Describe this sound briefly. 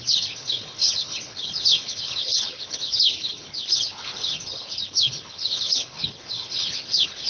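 Small birds chirping.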